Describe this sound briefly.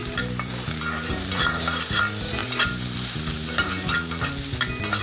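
Chicken pieces and shallots sizzling in rendered chicken fat in a clay pot, stirred with a metal ladle that clicks and scrapes against the pot.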